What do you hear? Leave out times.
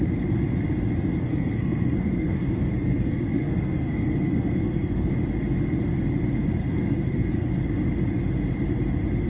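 Steady cabin noise inside a Boeing 737-900ER in flight: a deep, even rumble of the engines and airflow past the fuselage, with a faint steady high tone over it.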